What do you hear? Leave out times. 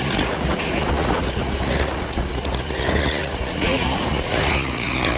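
Kawasaki KX500's two-stroke single-cylinder engine run hard in a motocross race, its note climbing and dropping over and over as the throttle is opened and rolled off through the corners.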